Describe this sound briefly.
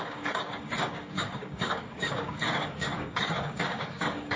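Hydraulic rock breakers on two excavators, a Doosan DX300LCA and a Hyundai HX340SL, hammering hard rock in rapid repeated blows. The excavators' diesel engines run steadily underneath.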